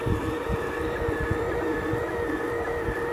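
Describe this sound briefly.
Kossel delta 3D printer running a print: its stepper motors whine in a wavering pitch as the effector moves, over a steady hum, with scattered low knocks.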